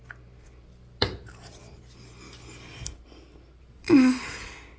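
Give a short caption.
Scattered small clicks and scratchy rustles from handling a toothpaste tube and toothbrush.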